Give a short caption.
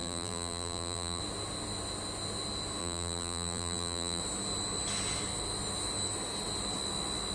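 Plastic blown-film extrusion machine running: a steady machine drone with a constant high-pitched whine over a low hum.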